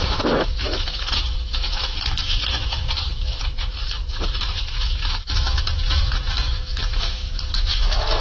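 Large winged cockroach on its back beating its wings against a tile floor: a faint, dry, rapid rattle of tiny clicks.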